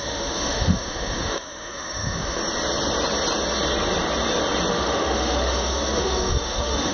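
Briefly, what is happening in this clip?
Steady airy hiss of blowing air.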